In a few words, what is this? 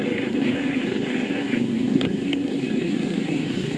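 engine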